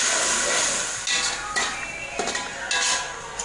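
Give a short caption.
Metal ladle stirring and scraping through squid in a thick sauce in a metal wok, with several sharp clinks of metal on metal.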